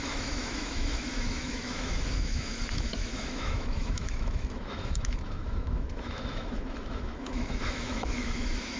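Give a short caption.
Mountain bike descending a dirt trail: tyres rumbling over the ground and the bike rattling, with heavy wind noise on the action camera's microphone.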